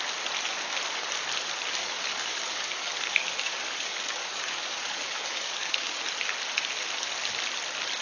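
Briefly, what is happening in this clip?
Thunderstorm rain pouring steadily, with scattered sharper drop hits standing out from the hiss.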